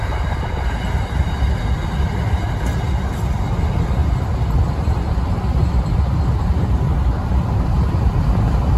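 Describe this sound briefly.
Freight train led by a Pacific National NR class GE diesel locomotive rolling past with a steady heavy rumble of engine and wagons.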